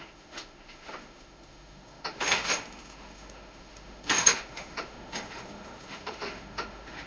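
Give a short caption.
Scattered metallic clicks and clinks of a tool working at a vintage Göricke bicycle's bottom bracket as the bearing cups are pressed into the frame.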